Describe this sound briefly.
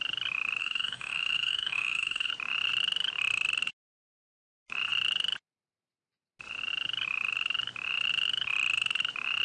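A toad calling.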